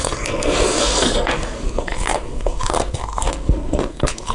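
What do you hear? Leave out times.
A person biting and chewing frozen chocolate-coated dessert balls, with a dense run of crisp crunches and clicks as the frozen chocolate breaks.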